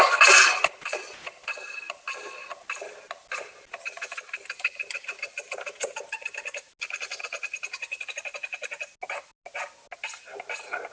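Knife blade scraping the outer surface of an HDPE drainage pipe, shaving off the oxidised skin before electrofusion: three loud rasping strokes at the start, then a long run of faint, quick scratches.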